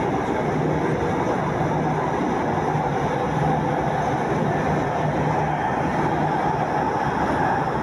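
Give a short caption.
Istanbul M3 line metro train running at speed, with a steady, loud rumble of wheels and running gear and a constant low hum.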